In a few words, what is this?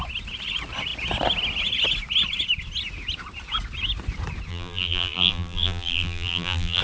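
chickens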